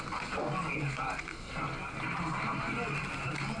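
Indistinct voices talking in the background of a small room, with a couple of light clicks about half a second in and near the end.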